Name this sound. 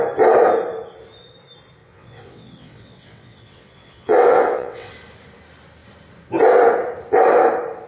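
dog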